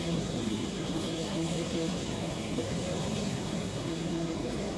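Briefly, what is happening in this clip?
Small petrol engines of backpack brush cutters running steadily as they trim grass.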